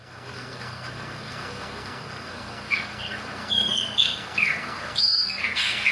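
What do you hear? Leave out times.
Caged chopi blackbird (graúna, Gnorimopsar chopi) singing.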